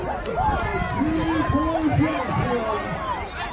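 Crowd of spectators shouting and cheering runners on, many voices overlapping, with one nearby voice calling out several times in the middle.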